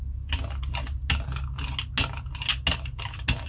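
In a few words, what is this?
paint brayer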